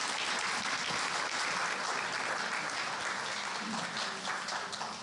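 Audience applauding: many hands clapping together, loudest at first and slowly dying away.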